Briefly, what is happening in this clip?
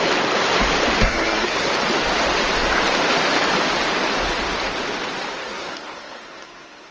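Rain-swollen creek running fast over rocks.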